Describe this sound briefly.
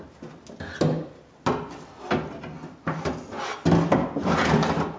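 Window regulator and motor assembly from a Toyota Sequoia front door clunking and scraping against the door's inner sheet metal as it is worked out through the access hole: a series of irregular knocks and metal rubbing.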